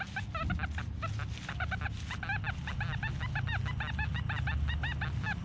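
XP Deus metal detector sounding a rapid, choppy string of short beeps that bend up and down in pitch as the coil works over a target, over a low steady hum. The broken, chattery response is one the detectorist reads as iron.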